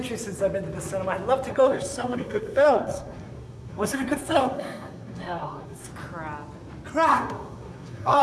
Montreal: Cazalet Theatre - Cazalet Theatre
equipment used: Audio Technica 853a
stereo recording of two actors rehearsing for their performance of Play n 27, put on by the concordia theatre department
QC, Canada, 3 May 2009